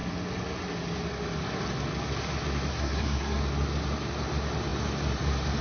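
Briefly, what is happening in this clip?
Sherp amphibious ATV's engine running under load as its huge tyres churn through swamp water, with the splashing of thrown-up water.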